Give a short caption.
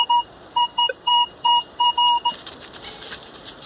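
Minelab Vanquish 440 metal detector beeping over a small silver ring: a quick string of short high beeps, the last one longer, with a couple of brief lower tones.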